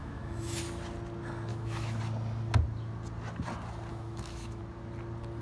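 A steady low hum, with a single sharp knock about three seconds in and a few faint handling sounds of a raw pork loin being held on a wooden cutting board.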